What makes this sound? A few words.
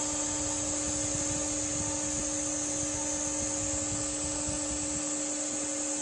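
CNC router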